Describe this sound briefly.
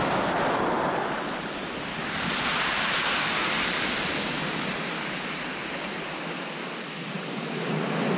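Sea waves breaking and washing up a shingle beach, the surf swelling and fading in three surges.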